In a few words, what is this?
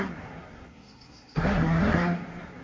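snoring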